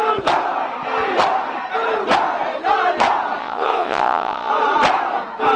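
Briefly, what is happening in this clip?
Mourners doing matam, beating their chests with open hands in unison.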